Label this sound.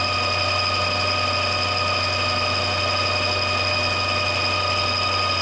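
lathe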